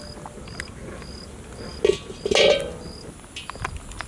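A black iron kadai clanks down onto its metal stand over a wood fire: two sharp metallic clanks a little after two seconds in, the second louder and ringing briefly. An insect chirps steadily throughout, a short high note about every half-second.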